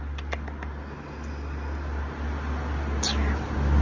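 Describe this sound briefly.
A motor vehicle passing by.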